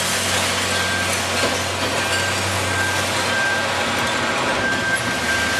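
Recycling collection truck's diesel engine running steadily with a low hum while its raised body dumps a load of mixed recyclables, which spill out with a constant rushing clatter.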